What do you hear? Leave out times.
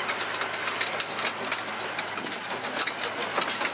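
Tourist road train driving along, its engine running with a steady low hum while the open carriage rattles and clicks.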